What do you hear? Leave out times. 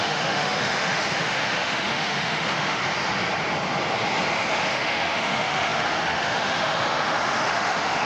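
Harrier jump jet's Pegasus turbofan running loud and steady as the jet flies slowly past.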